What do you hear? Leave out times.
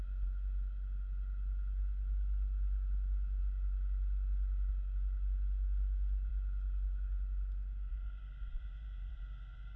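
Airboat engine and propeller running steadily.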